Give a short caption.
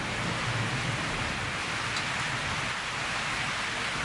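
Steady rainstorm rain hissing down.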